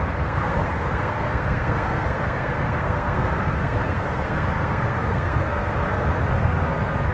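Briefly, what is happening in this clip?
Steady road noise of a car driving along a highway: tyres on the road surface and the engine running.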